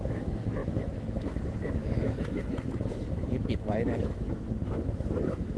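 Wind buffeting the microphone outdoors: a steady low rumble that runs under the talk.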